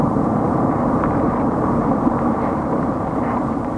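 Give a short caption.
BMW E46 323ci's stock exhaust from its 2.5-litre straight-six, a steady drone at the tailpipes while the car drives at an even pace, mixed with road rush.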